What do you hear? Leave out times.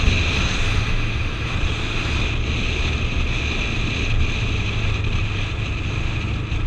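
Motorcycle engine running steadily at road speed, with wind rushing over a helmet-mounted camera.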